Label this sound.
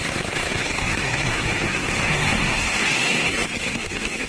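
brushcutter engine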